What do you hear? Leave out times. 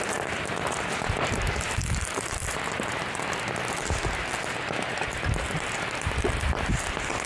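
Wood fire crackling inside a straw-and-clay lime kiln: a steady run of sharp little clicks and pops from the glowing coals.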